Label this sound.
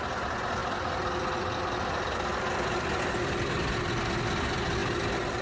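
truck engine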